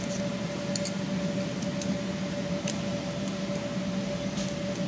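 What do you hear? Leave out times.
Steady two-tone electrical or machine hum in the workshop, with a few faint, scattered clicks as a ratcheting wire crimper is handled.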